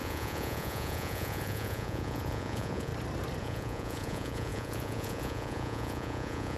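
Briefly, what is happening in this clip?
Off-road vehicle engine running steadily while driving along a dirt track: a loud, low rumble with a gently wavering pitch.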